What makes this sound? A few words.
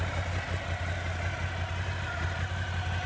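motorcycle engine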